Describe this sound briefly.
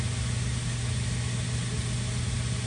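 Steady low mechanical hum of a running kitchen appliance motor.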